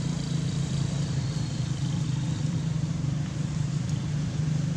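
Steady low engine drone, an unseen motor running without change in pitch or level.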